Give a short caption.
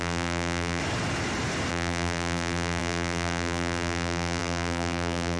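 Drilling rig machinery running: a loud, steady mechanical din with a constant hum underneath and no pauses.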